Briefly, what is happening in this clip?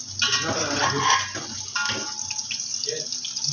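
Metal spatula scraping and clattering in a frying pan of hot oil as fried carrot strips, raisins and almonds are lifted out onto a plate, over a steady hiss.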